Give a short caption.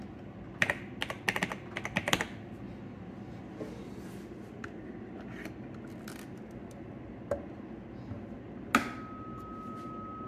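Keystrokes on a Zenith Data Systems laptop keyboard, single presses and quick runs of typing as MS-DOS 3.20 prompts are answered.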